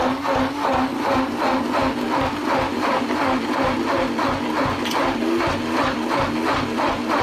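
Electric stick blender running in a tall plastic beaker of thick vegan mayonnaise, mixing in lemon juice. The motor hums steadily under a rhythmic churning of about three pulses a second.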